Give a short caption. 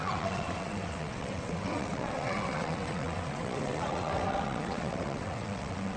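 Indoor swimming pool ambience: indistinct voices and children's chatter over a steady low hum.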